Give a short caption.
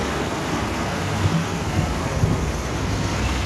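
Steady rushing of fast floodwater.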